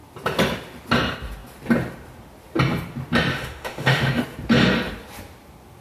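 Creaks and knocks from a metal Roman chair and its padded seat shifting under a person's weight during an abdominal exercise, about seven short noises over five seconds, the loudest near the end.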